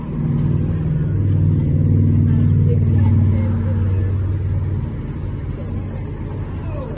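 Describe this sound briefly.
Car engine running in a drive-thru lane.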